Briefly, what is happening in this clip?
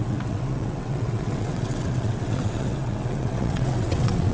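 Car cabin noise: a steady low rumble of the car running, heard from inside, with a few faint light ticks.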